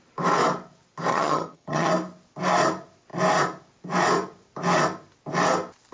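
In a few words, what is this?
file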